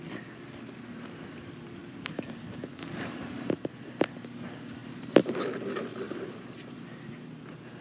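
A handful of scattered light clicks and taps, typical of a handheld phone being carried and handled while walking, over a faint steady hum.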